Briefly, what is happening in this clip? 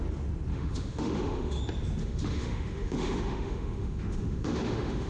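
Tennis rally in a reverberant indoor hall.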